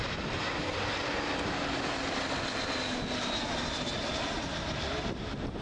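Jet engines of an Airbus A320-family twin-jet airliner on landing approach passing low overhead, a steady rumble with a faint whine that sinks slowly in pitch as it goes by.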